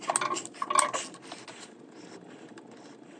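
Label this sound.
wrench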